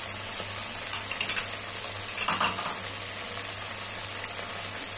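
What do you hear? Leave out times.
Chicken, cabbage and capsicum sizzling in a hot pan while being stirred with a wooden spoon, with scattered knocks and scrapes of the spoon against the pan.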